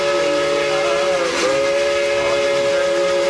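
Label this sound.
train whistle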